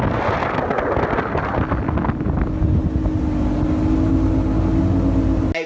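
Heavy wind buffeting a phone microphone on a fast-moving boat. A steady motor drone comes in about halfway through.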